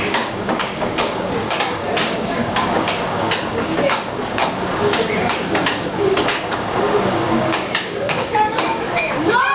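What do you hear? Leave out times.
Air hockey puck clacking off plastic mallets and the table rails in a fast, irregular rally of sharp hits.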